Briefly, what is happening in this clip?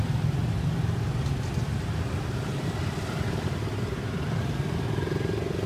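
Steady street traffic: motor vehicle engines, including motorbikes, running past in a continuous low rumble.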